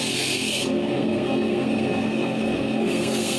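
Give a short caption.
Bench drill press running at high speed with an abrasive attachment in the chuck, a steel gun part pressed against it in spells: a steady motor hum under a hissing, rasping grind that comes and goes as the metal touches the wheel. The abrasive is stripping rust and deep scratches from the steel.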